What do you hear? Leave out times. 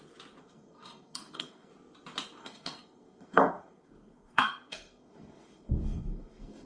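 Small screwdriver tapping and scraping against thin metal cans as insulation is packed into the gap around the inner can of a homemade Fancy Feast alcohol stove: irregular light clicks.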